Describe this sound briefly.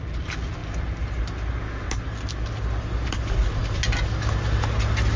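Road traffic.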